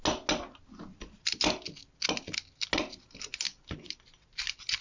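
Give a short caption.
Small steel 1/4-20 cap screws and nylon-insert lock nuts clinking against a steel mower deck sheave as they are fitted by hand: a string of scattered light metallic clicks and rattles, with a few louder knocks.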